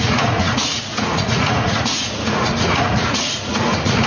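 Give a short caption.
AMTEC VERTIwrap S100XL vertical form-fill-seal packaging machine running, a fast, even rhythm of knocks over a steady hum as it forms, seals and drops bags one after another.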